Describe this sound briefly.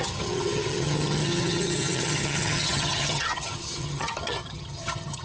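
Pork pieces sizzling in a hot aluminium pot while a metal ladle stirs them.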